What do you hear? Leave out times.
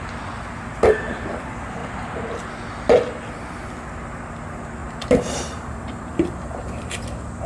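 A few sharp knocks and cracks from a whole coconut's shell being broken apart over concrete.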